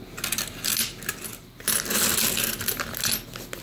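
40% silver Kennedy half dollars clinking against one another as they are slid and shuffled by hand on a wooden board, in scattered clusters of clicks, busiest from about one and a half to three seconds in.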